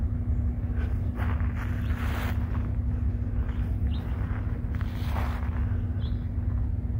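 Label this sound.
footsteps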